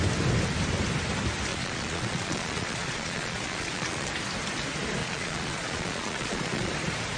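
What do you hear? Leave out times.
Car-wash spray wand hissing steadily as it sprays coloured foam and water against a Peterbilt truck's grille and cab.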